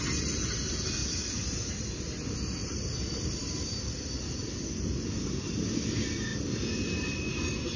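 Freight train of covered hopper cars rolling past, a steady rumble of steel wheels on the rails. A thin, high wheel squeal comes in near the end.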